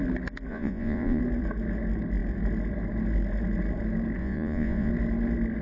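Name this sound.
bicycle tyre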